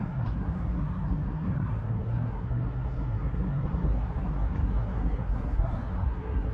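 City road traffic: a passing vehicle's steady engine hum that fades out about two and a half to three and a half seconds in, over a constant low rumble of traffic.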